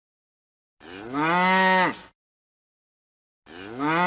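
A cow mooing twice, the same call repeated. Each moo lasts a little over a second, rising in pitch at the start and dropping off at the end; the second begins near the end.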